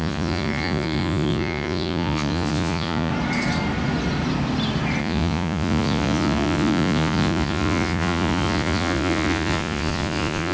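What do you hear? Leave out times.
A Pakistan Railways diesel locomotive approaching with its express train, its engine note growing steadily louder, with birds chirping in quick regular calls over it.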